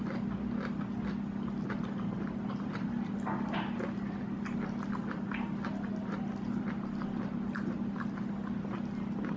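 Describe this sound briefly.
Close-up eating sounds: chewing, lip smacks and small wet clicks as squid and rice are eaten with the fingers, over a steady low hum.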